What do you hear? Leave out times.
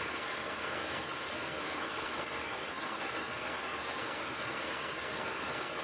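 Bacharach injection pump test stand running steadily, driving a Bosch VE rotary injection pump for a 12-valve Cummins as it fires fuel through 7x.011 sac injectors into the measuring glasses, with a steady high whine over the machine's running.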